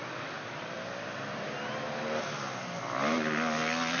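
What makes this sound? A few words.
ATV engine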